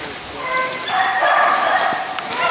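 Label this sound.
beagle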